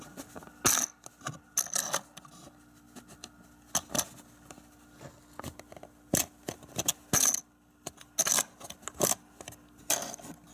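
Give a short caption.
Micro Machines toy cars being pushed and set down on a plastic playset, making scattered sharp clicks, rattles and scrapes as the small cars knock and roll against the plastic track and garage pieces.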